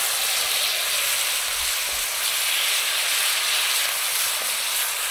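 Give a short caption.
Food frying in a pan.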